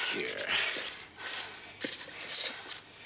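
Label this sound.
human voice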